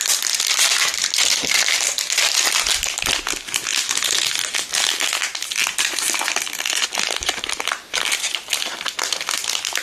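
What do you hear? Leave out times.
Foil wrappers of counterfeit Pokémon Sun & Moon booster packs crinkling and tearing as they are handled and opened.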